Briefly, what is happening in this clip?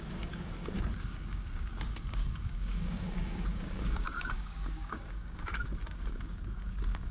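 Mountain bike rolling along a rough dirt trail: wind rushing over the microphone and a steady rumble of tyres and frame, with sharp clicks and knocks from the terrain.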